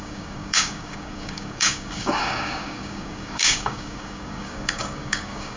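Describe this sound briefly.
Irregular sharp clicks and light knocks, about eight loud ones, with a brief rustle in between, as a gloved hand handles a bundle of 12 AWG red and black cable on a wooden bench. A steady low hum runs underneath.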